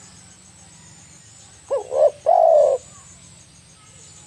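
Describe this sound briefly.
Spotted dove cooing.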